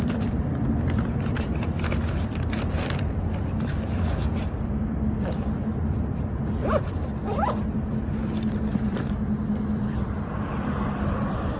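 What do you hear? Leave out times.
A steady low rumble with a constant hum.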